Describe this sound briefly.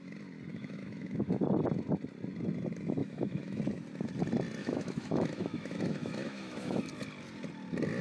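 Yamaha RX-Z's two-stroke single-cylinder engine running as the motorcycle is ridden over rough ground, revving up and down.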